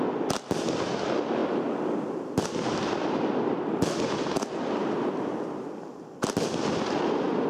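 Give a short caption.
Jorge Super Show 6 (JW91) 30 mm firework battery firing.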